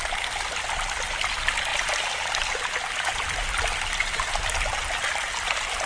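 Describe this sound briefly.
Steady running water, like a flowing stream.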